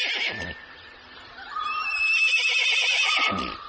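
Recorded horse whinny played by an augmented-reality animal app through a phone speaker. One whinny tails off about half a second in, and a second, longer whinny, wavering in pitch, follows shortly before the two-second mark.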